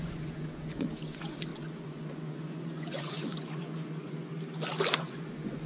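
Light water splashing and sloshing at the side of a kayak as a hooked redfish is fought toward a landing net held in the water, with one short louder splash about four and a half seconds in.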